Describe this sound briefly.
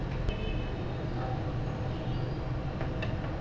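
A pot of hotpot broth at a full boil on a tabletop gas burner: a steady low rumble. A few light clinks of metal ladles against the pot come as the foam and onion are skimmed off.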